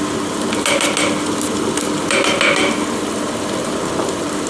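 Ultra Mini wet grinder running with a steady hum as its conical stones grind soaked rice and millet into idli batter in the stainless steel drum. A plastic spatula clicks and knocks against the steel drum in two quick clusters, about a second in and again about two and a half seconds in.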